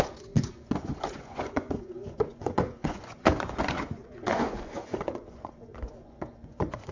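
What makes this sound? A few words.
card packs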